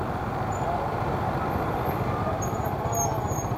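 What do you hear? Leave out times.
Steady traffic din of idling and creeping cars and motorcycles in a slow jam.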